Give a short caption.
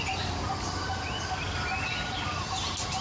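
Birds chirping and calling over a steady low background hum, with a faint pulsing tone running through it.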